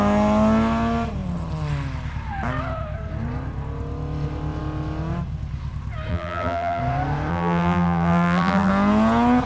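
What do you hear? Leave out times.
Toyota AE86's engine revving hard and dropping back over and over as the car is drifted, with the rear tyres skidding and squealing. The engine pitch climbs and falls several times.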